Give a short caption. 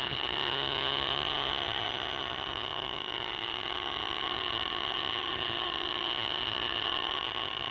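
FX052 4-channel electric RC helicopter in flight: a steady high whine from its electric motor and rotor, the pitch wavering slightly up and down. A few low thumps sound under it.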